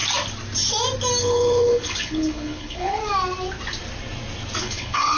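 A toddler babbling in short high-pitched bursts, with one drawn-out note about one and a half seconds in, while bath water laps and splashes around her.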